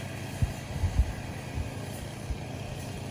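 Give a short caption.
Outdoor ambience: a steady low rumble of distant traffic.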